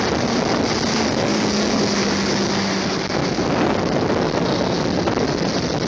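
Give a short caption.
Evinrude 90 outboard motor driving a small runabout at speed, mixed with wind buffeting the microphone and water rushing past the hull.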